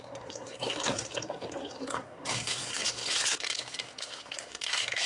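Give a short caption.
Kitchen sounds.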